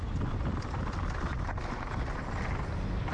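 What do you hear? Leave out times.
Wind rushing over an action camera's microphone on a fast enduro mountain-bike descent, under the steady rumble of tyres on dry, rocky dirt and the bike's frequent rattles and knocks.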